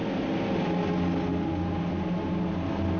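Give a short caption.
Ship's deck crane machinery running loudly while its clamshell grab is lowered on its wire ropes into a hold of coal.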